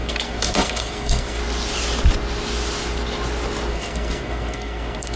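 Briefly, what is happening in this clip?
Handling noise from a cardboard box and plastic-sleeved photo sheets: scattered soft knocks and taps.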